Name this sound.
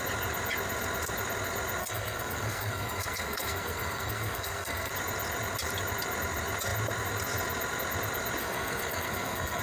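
utensils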